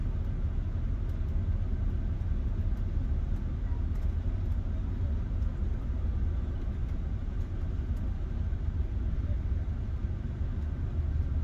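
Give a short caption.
Steady low rumble of a bus driving: engine and road noise, even throughout.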